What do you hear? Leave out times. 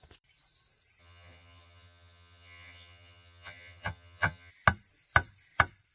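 Forest insects droning steadily at a high pitch.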